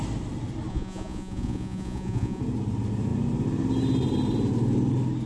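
A motor vehicle's engine running, growing louder until near the end and then dropping away.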